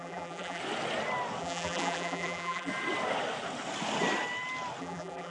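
Gulls on the water calling with several drawn-out, steady-pitched cries over small waves lapping onto the shore. The loudest wave wash comes about four seconds in.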